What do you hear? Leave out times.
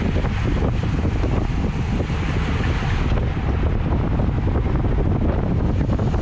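Steady wind noise rushing over the microphone of a bike-mounted action camera moving at about 28 mph.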